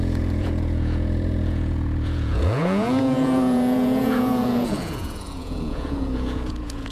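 Turbocharged Lynx snowmobile engine running at a low steady speed, then revved up hard about two and a half seconds in, held high for about two seconds and let back down to a lower speed. The sled is stuck in deep snow.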